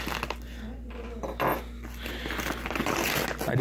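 Brown paper mailing envelope being torn open and crinkled by hand: a few short rips and rustles, the loudest about one and a half seconds in.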